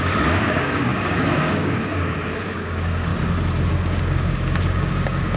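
Ford F-350's 7.3 Power Stroke turbo-diesel V8 running as the truck drives slowly, a steady low drone that eases slightly about halfway through. The owner judges that it doesn't sound bad.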